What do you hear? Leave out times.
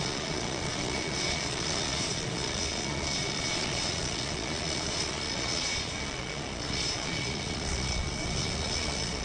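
Jet engines of a line of F/A-18 Hornets running at idle on the ramp: a steady high whine of several tones over a continuous rushing noise.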